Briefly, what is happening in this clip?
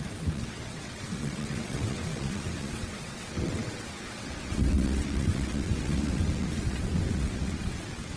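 Thunder rumbling over steady rain hitting a gazebo roof.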